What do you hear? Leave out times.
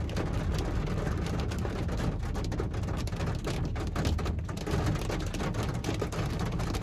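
Heavy rain and hail pelting a vehicle: a dense, steady hiss of rain broken by many sharp hits.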